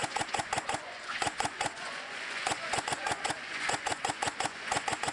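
Airsoft guns firing in rapid strings, about seven sharp shots a second with short pauses between strings, echoing off the walls of an indoor field.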